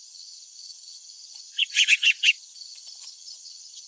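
A small songbird calling: a quick burst of about five sharp chirps about two seconds in, over a steady faint high-pitched hiss.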